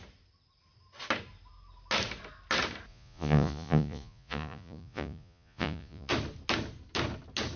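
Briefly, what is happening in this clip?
Hammer driving nails into the planks and posts of a wooden wall frame.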